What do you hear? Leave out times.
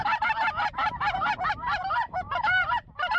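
Goose calls blown hard and fast by several hunters: a continuous run of clucks and honks, each note a quick rise and fall in pitch.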